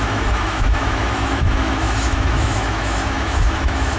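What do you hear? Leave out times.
Small handling sounds of plastic model-kit parts and hobby tools on a work desk: scattered soft knocks and light clicks and scrapes.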